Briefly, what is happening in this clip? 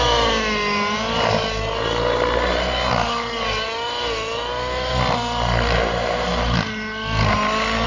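Align T-Rex 700 nitro radio-controlled helicopter flying aerobatics: its nitro glow engine and rotor whine rise and fall in pitch as it manoeuvres.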